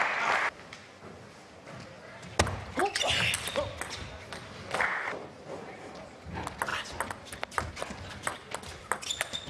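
Table tennis play: the plastic ball clicking sharply off the table and the rackets in quick, irregular hits, thickest in the second half. Short bursts of applause and cheering from the crowd come between points.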